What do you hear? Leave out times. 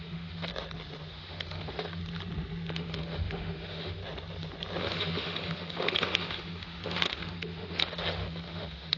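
Water rushing and splashing along a Laser sailing dinghy's hull as it sails fast through chop.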